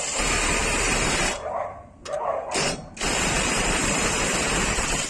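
Topshark TS-PW1 18-volt cordless impact wrench hammering on a car wheel's lug nut in two long runs, with a break about two seconds in, working the nut loose.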